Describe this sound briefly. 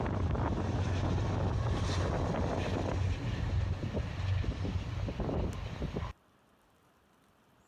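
Freight train with diesel locomotives crossing a steel trestle: a loud, steady low rumble with dense irregular clatter, mixed with wind buffeting the microphone.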